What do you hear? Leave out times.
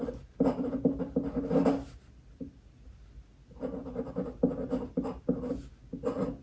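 Glass dip pen scratching across paper in quick handwriting strokes. There are two runs of strokes, one per word.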